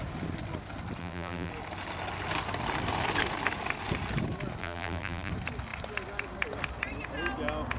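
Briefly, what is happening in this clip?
Indistinct voices of people talking and calling out, over outdoor background noise.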